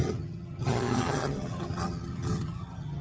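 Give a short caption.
Monster truck engine revving hard.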